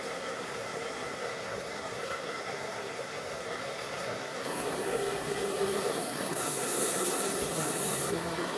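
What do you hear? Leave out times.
Metalworking in a workshop: a machine running steadily, with squeaking and scraping of metal on metal.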